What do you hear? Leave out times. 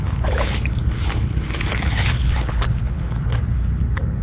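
A bent steel rebar hook scraping and clicking against an oyster shell on a rock as it pries the oyster open.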